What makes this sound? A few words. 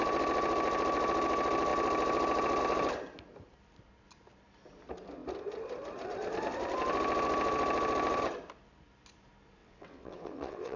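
sewing machine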